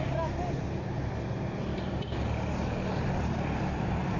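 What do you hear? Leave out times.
Road traffic with vehicle engines running, mixed with wind and road rumble from a bicycle being ridden.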